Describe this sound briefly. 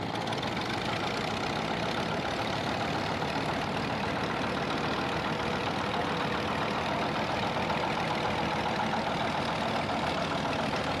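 Antique tractor engines running steadily.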